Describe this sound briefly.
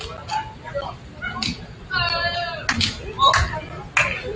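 Basketball gym sounds during a break in play.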